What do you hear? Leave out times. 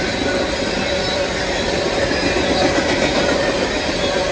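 A freight train of empty coal hopper cars rolling past, its steel wheels rumbling and clacking over the rail joints with a steady squeal.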